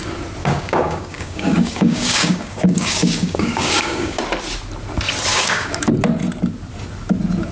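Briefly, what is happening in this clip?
Irregular knocks, taps and rubbing of hand work on a wall: hardware and a cordless drill being handled and fitted against drywall, with short scraping rushes between the knocks.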